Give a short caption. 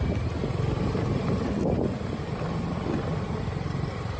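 Wind buffeting the microphone from a moving vehicle, in uneven gusts over a steady low rumble of the ride.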